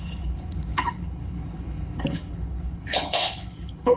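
Kitchen clinks and clatter as a spoon and ghee jar are handled at a frying pan, with a louder clatter about three seconds in, over a low steady hum.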